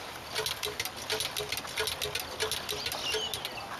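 Steady mechanical clicking from the custom steam-powered motorcycle's machinery, starting about half a second in: about four sharp clicks a second, some doubled, each followed by a brief low hum.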